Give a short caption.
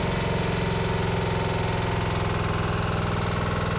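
Karcher HDS 1000 DE pressure washer's 13 hp diesel engine running steadily and loudly, with a fast, even firing beat, while its pump builds no pressure at the gauge.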